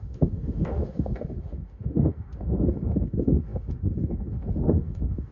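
Livestock trailer loaded with ewes and lambs rattling and knocking as it is towed over rough grass, with a continuous low rumble and irregular knocks throughout.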